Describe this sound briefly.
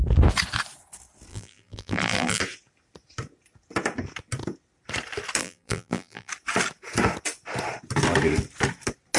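Irregular clatter and rustling of kitchen items being handled on a countertop: packaging and plastic tubs moved and set down. There are several sharper knocks.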